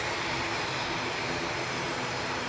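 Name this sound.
turboprop engine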